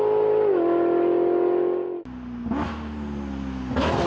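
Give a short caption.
Ferrari 488 GTB's twin-turbo V8 through a Novitec aftermarket exhaust, revving and accelerating hard, its pitch climbing and dropping back at each upshift.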